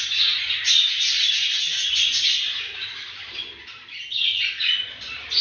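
A flock of budgerigars chattering and squawking: a dense, continuous run of short high chirps that thins out briefly about three and a half seconds in.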